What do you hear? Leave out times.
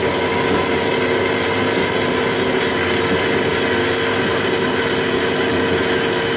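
Horizontal metal-cutting band saw running at low speed, its new blade cutting slowly through a metal block at the half-speed, half-feed break-in rate.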